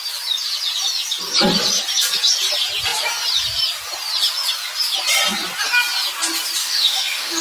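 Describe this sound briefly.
Dense, continuous chirping of many birds, broken by a few low thumps and sharp clicks.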